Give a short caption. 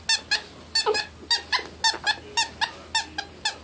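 Squeaky plush dog toy squeezed over and over.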